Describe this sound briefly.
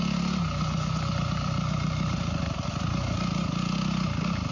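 Dirt bike engine running while being ridden along a trail, its revs rising and falling repeatedly as the throttle is worked.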